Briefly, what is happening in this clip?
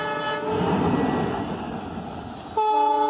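WDG4 diesel locomotives running light at speed.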